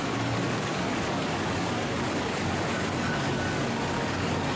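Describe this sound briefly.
Iguazú Falls: the steady, dense rush of a large waterfall's falling water.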